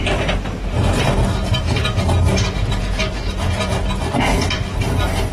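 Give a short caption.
Handling noises of repair work on a cooker's heating-element wiring: light clicks, knocks and rubs of a screwdriver and fingers on metal terminals and sheet-metal panel.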